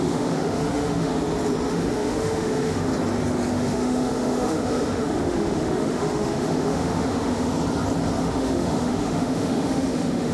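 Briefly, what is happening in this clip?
A pack of 305 winged sprint cars racing on a dirt oval, their small-block V8 engines running loud and continuous, the pitch wavering up and down as cars pass and circle the track.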